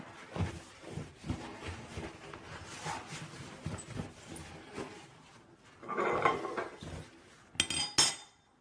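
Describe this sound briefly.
Scrubbing and wiping on a porcelain sink with a sponge, scouring powder and a paper towel, with scattered light knocks.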